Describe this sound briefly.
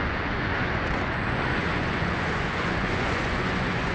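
Steady rush of airflow over the onboard camera of a Max-Thrust Lightning 1500 electric RC glider in flight.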